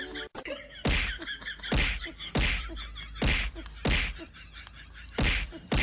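A run of seven sharp whacks, starting about half a second in and coming roughly every two-thirds of a second to a second.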